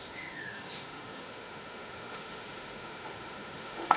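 A songbird's high chirps, two or three short falling notes about a second in, over a faint steady outdoor background. A short light knock near the end.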